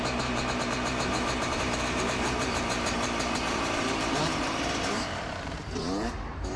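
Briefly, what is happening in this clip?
2019 Yamaha YZ125 two-stroke dirt bike engine under way, its pitch rising and falling as it revs through the gears.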